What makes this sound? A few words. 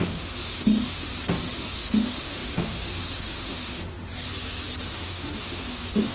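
abrasive pad scrubbing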